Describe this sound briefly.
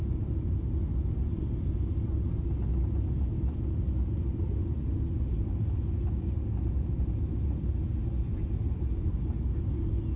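Steady low rumble of a Boeing 777-300ER airliner, its engines and airflow heard from inside the passenger cabin, with no sudden changes.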